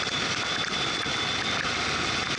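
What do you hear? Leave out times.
Quad (ATV) engine running as the machine climbs a rough trail.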